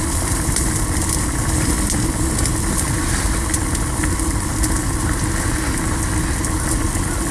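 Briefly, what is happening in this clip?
A pot of food cooking over a small twig fire: a steady sizzling hiss with scattered crackles and ticks.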